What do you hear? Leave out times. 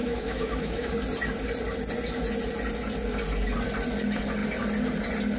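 Bathroom sink tap running, water pouring into the basin.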